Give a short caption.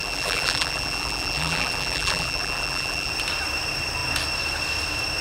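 Insects chirring in a steady, high-pitched drone, with a few faint clicks scattered through it.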